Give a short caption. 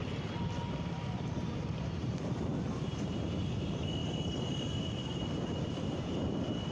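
Steady traffic and riding noise heard from a moving vehicle on a town road, with a faint high whine that comes and goes.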